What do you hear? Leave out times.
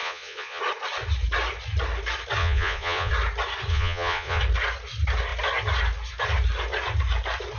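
Hand milking a desi cow into a plastic bucket.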